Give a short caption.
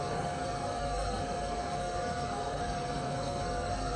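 A steady mechanical hum with a constant tone runs throughout.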